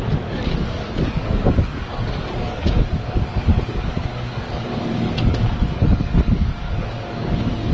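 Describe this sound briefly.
Golf cart driving along a paved road, with wind buffeting the microphone over the cart's running noise and irregular knocks and rattles.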